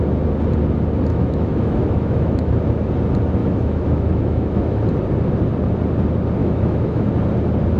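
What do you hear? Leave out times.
Car driving at highway speed, heard from inside the cabin: a steady engine hum over the even rush of tyre and road noise.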